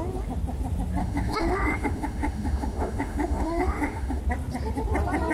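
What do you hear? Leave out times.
Ruddy shelducks calling: faint, repeated nasal honks.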